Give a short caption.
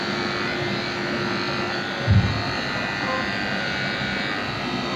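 Electric dog grooming clippers running steadily as they shave down a Shih Tzu's coat, with a few short, soft low thumps scattered through.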